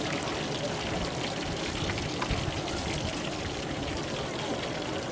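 Hot oil sizzling steadily in a deep-fry pan, with fine scattered crackles: fish frying.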